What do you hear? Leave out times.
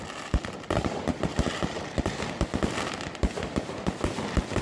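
Fireworks display.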